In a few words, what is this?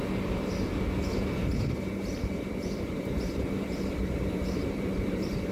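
machine hum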